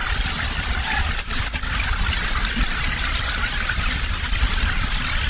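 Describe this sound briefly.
High, thin calls of a small songbird.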